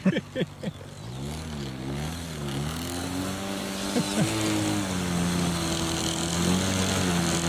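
Radio-controlled model aircraft engine running at low throttle while the model taxis. Its pitch wavers up and down at first, then holds steadier as it grows louder, coming closer.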